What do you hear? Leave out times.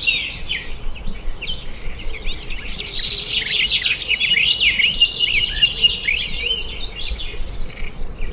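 Dense birdsong: many birds chirping and trilling at once, without a break.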